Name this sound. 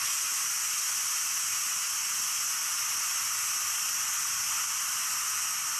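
air brake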